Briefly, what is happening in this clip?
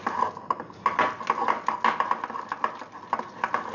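Wire hand whisk beating a thick flour-and-water batter in a glass bowl: rapid scraping and clicking of the wires against the glass.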